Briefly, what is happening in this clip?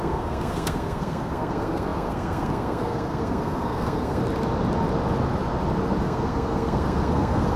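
Riding an electric scooter: a steady rush of wind and road noise.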